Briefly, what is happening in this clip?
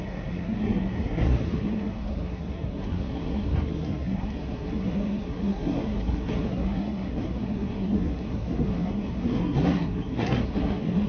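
81-726.1 "Baltiets" metro train running through a tunnel, heard from inside the passenger car: a steady low rumble with occasional sharp clicks.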